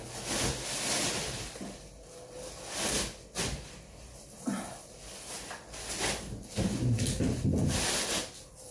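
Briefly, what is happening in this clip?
Handling noises of house-painting work: scattered sharp knocks and clicks.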